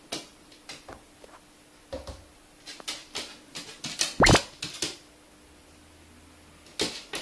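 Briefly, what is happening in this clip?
A pet carrion crow moving about on a wooden floor: irregular sharp clicks and taps in clusters.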